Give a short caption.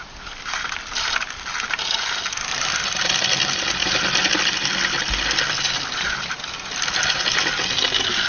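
A bicycle being ridden on a paved street: road and wind noise with the bike's frequent small rattles and clicks.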